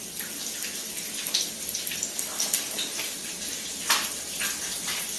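Food frying faintly in oil on the stove: a low hiss with scattered small crackles, and one slightly louder click about four seconds in.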